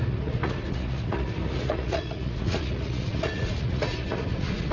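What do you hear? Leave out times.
Freight train of covered hopper cars rolling past close by: a steady rumble with frequent sharp clicks of the wheels passing over rail joints.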